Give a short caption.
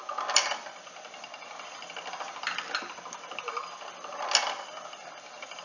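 Feed pawl of a 1911 Silver Manufacturing No. 1 hand-crank post drill clicking over the teeth of its cast-iron ratchet wheel as the drill is cranked, advancing the automatic down-feed.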